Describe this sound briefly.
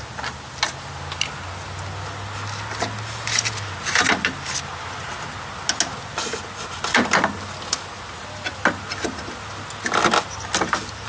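Scattered metallic clicks, taps and clinks in clusters with pauses, from hands fitting a new brake master cylinder onto the brake booster and handling its steel brake lines.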